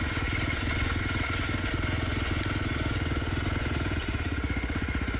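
Honda TRX450R quad's single-cylinder four-stroke engine running at low speed, then dropping to an evenly pulsing idle about three and a half seconds in as the quad pulls up.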